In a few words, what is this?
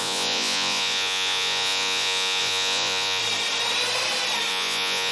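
drone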